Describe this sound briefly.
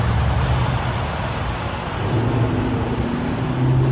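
Road traffic passing by.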